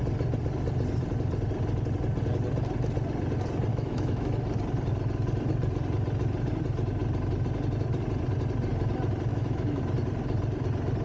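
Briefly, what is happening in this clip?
Kawasaki motorcycle engine idling steadily, a constant low hum.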